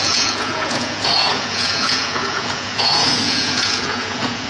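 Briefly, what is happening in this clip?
Automatic powder sachet packaging machine running.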